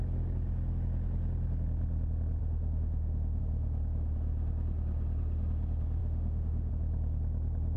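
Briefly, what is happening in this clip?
Scottish Aviation Bulldog's four-cylinder piston engine idling on the ground, its propeller turning, heard from inside the cockpit.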